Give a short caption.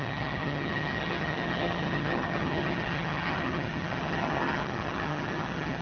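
jetBlue Airbus A320's twin jet engines at takeoff power through the takeoff roll, lift-off and climb-out: a steady loud rumble with a high fan whine that sinks slowly in pitch.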